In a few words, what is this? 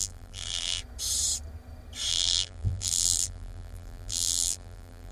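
barn owl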